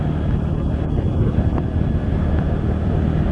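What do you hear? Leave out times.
Bajaj Pulsar N160's single-cylinder engine running steadily while riding.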